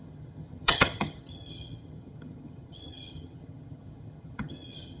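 A bird calling repeatedly outside, a harsh, raspy call about every second and a half. Two sharp clicks about a second in.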